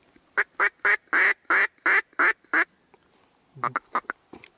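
Duck quacking loudly and close: a run of about eight quacks over two seconds, then a quicker, fainter run of short quacks near the end.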